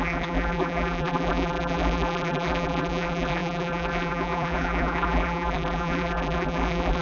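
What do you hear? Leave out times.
Steady rush of airflow buffeting the onboard camera of a Radian RC glider in flight, with no distinct motor tone, and a faint steady high whine underneath.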